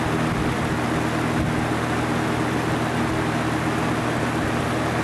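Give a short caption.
Early-1990s Holmes box fan with a full-size McMillan motor, running on high.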